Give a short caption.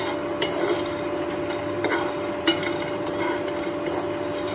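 A metal spoon stirring makhana (fox nuts) dry-roasting in a nonstick pan. The light seeds rattle and the spoon clicks against the pan at irregular intervals, over a steady hum.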